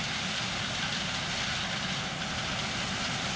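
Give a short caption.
A farm vehicle's engine running steadily under way, a constant low engine hum with no break.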